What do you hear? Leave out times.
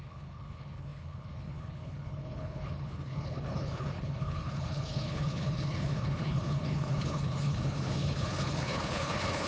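Freight train cars rolling past close by, wheels rumbling and clattering on the rails with thin, steady high squealing tones.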